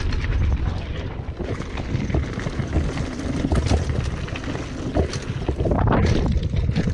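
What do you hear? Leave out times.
Wind buffeting the action camera's microphone over the rumble of a Trek Slash 8 full-suspension mountain bike's tyres rolling fast down a dirt trail. Frequent irregular knocks and rattles come from the bike as it runs over bumps.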